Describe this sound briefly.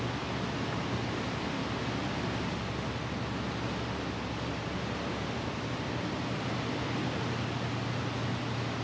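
Boat under way: a steady rush of wind and water noise over a low, even engine drone.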